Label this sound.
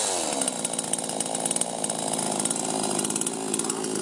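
chainsaw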